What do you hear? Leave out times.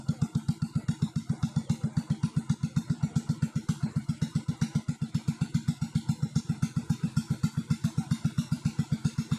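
A small boat engine running steadily as the wooden boat moves through the water, with a rapid, even chugging pulse that does not change.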